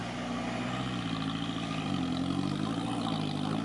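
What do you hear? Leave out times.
Toyota Land Cruiser 70's engine running hard under load as it drives through deep water, its revs dipping and rising a few times, with water churning around the truck.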